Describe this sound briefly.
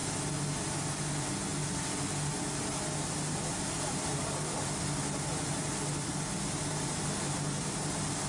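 Pilot LHXT400 automatic wood line painting machine running steadily: a low motor hum under a constant hiss from its air-fed spray system as strips feed through.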